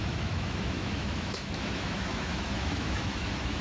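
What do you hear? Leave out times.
Steady city street noise with wind rumbling on a handheld phone microphone during a walk outdoors.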